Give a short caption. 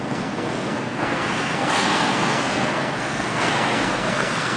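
Ice hockey game in an arena.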